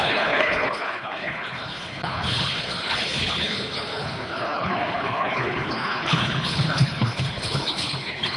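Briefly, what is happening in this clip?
Live sound of a basketball game in a large gym: a basketball bouncing on the hardwood court, with players' and spectators' voices echoing through the hall.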